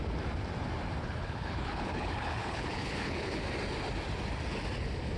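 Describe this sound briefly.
Small waves breaking and washing up a sandy shore.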